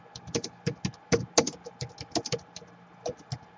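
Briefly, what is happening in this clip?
Typing on a Gateway laptop's built-in keyboard: irregular runs of quick key clicks broken by short pauses, over a faint steady hum.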